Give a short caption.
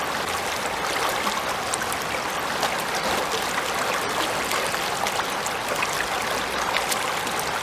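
Shallow river running over a bed of stones and pebbles: a steady babbling and rushing of water.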